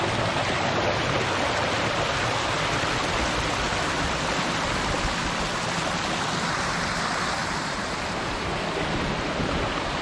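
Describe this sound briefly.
Water of a rocky stream rushing and splashing over small falls, a steady continuous rush.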